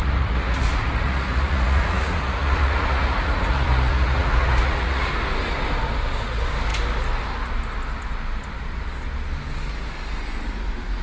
Krone Hotel, Munich - in front of the Hotel
in front of the Hotel, The sound of raindrops, Traffic Sound
Munich, Germany